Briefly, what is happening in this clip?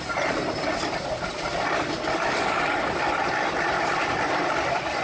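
Antique traction engine driving slowly on steel wheels, its open gearing giving a steady, dense mechanical clatter.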